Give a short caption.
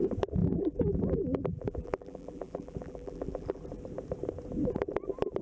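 Muffled underwater sound picked up by a submerged camera in shallow water: a low rumble of moving water with many sharp clicks and crackles throughout, and a faint steady hum.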